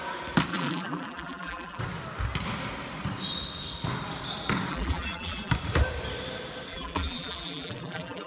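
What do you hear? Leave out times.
Indoor volleyball play echoing in a gym hall.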